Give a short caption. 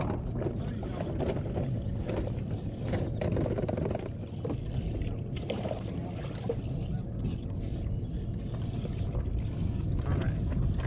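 Water splashing in a bass boat's livewells as fish are taken out by hand for the weigh bag, in a few louder bursts over a steady low rumble.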